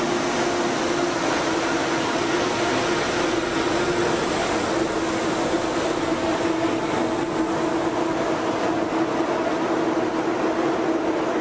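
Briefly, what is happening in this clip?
Deutsche Bahn ICE electric high-speed train moving slowly along the platform.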